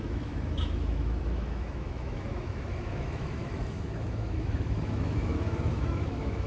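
Steady street traffic noise, a low rumble of passing vehicles, with a short high tick about half a second in.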